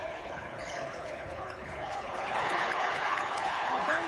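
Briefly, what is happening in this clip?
Basketball being dribbled on a hardwood gym floor over steady crowd chatter.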